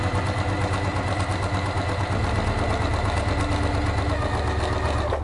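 Electric sewing machine running a straight stitch through layered cotton selvage strips: a steady motor hum with rapid, even needle strokes, stopping about five seconds in.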